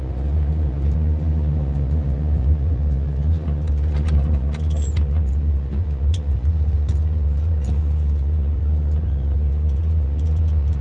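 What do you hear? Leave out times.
Steady low engine drone and road noise heard from inside the cab of a heavy vehicle as it drives, with light clicks and rattles now and then.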